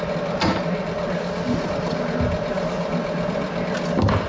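Steady mechanical hum in the background, with a single sharp click about half a second in and two loud knocks close together near the end, as tools and parts are handled inside a bare metal car body.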